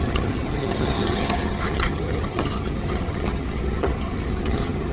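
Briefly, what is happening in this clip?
Newborn kittens nursing at their mother cat: scattered small clicks, wet squishes and rustles as they suckle and shift in the bedding, over a steady low rumble.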